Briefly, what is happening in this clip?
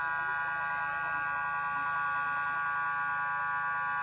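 A loud, steady buzzing drone with many overtones that does not change in pitch.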